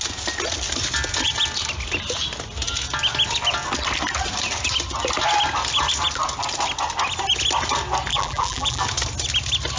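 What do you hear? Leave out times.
A group of ducklings peeping, many short high peeps overlapping one another throughout, with scattered light clicks as they peck feed off the metal basin.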